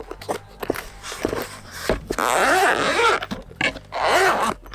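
Zipper on a black hard-shell drone carrying case being pulled open, in two long rasping pulls about two seconds in and near the end. A few knocks from handling the case come before them.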